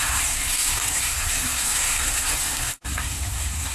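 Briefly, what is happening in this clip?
Flour-coated spiral-cut potato deep-frying in hot oil in a pan.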